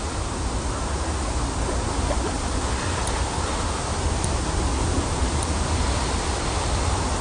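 Steady outdoor background noise: a low rumble and an even hiss, with a few faint ticks about a second apart in the middle, and no distinct splashes.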